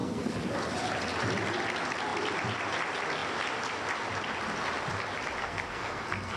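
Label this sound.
audience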